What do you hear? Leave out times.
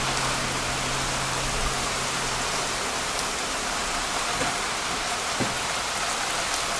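Heavy rain pouring onto pavement, a steady hiss.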